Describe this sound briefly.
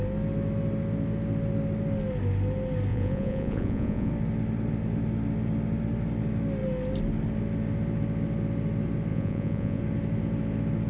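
Backhoe's diesel engine running steadily at working throttle, its pitch sagging briefly a few times as the hydraulics take load.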